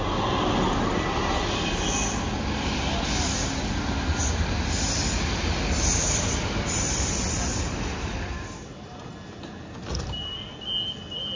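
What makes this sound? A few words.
tram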